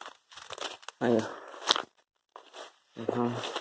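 Crackling and rustling of dry leaves and brush being pushed through on foot, mostly in the first second, between a man's short spoken interjections.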